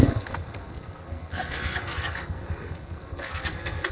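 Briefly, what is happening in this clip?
Dirt bike engine on an enduro trail, revving up and down in repeated surges as the throttle is worked.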